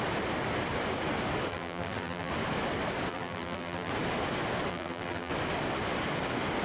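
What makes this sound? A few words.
stream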